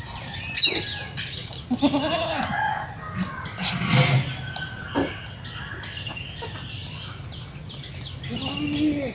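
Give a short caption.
Farmyard animal calls at intervals, goats bleating and chickens calling, with a few short, sharp calls standing out.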